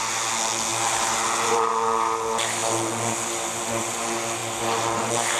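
Pressure washer running: the pump and motor give a steady drone while the water jet hisses hard against a supercharger case, blasting off degreaser and flaking paint.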